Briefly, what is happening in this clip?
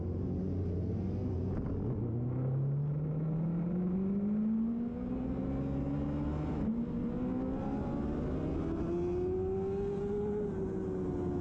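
Race motorcycle engine under throttle, its note holding, dipping.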